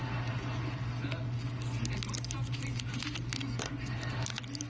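Clear plastic film crinkling and clicking under fingers as a phone's glass screen wrapped in it is pressed and handled, in many short sharp clicks that grow denser after the first second or so. A steady low hum runs underneath.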